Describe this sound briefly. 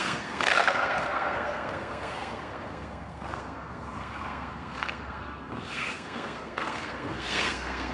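Ice hockey practice on the rink: skate blades scraping and carving the ice in repeated strokes, with several sharp knocks of stick on puck and puck striking pads or boards.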